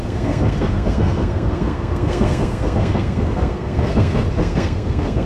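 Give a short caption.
Train running on rails: a steady low rumble with irregular clattering throughout.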